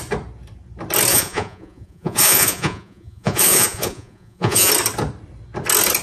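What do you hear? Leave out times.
Hand ratchet wrench tightening a bolt on the truck bed's tie-down anchors.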